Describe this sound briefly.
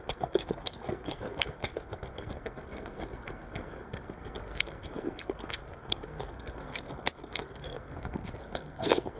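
Close-miked eating of glazed pork belly: wet chewing, biting and lip-smacking in a fast, irregular run of sharp clicks, with a few louder smacks along the way.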